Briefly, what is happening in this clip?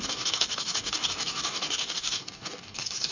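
Toothbrush bristles scrubbing the surface of an acetone-smoothed PLA 3D print in fast back-and-forth strokes, working at the white residue that acetone leaves on the plastic.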